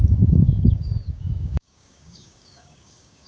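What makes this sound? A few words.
wind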